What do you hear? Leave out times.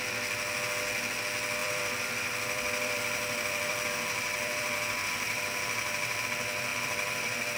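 Circular Knitic circular knitting machine running, its motor turning the ring of plastic needles with a steady, even whir and a few held tones.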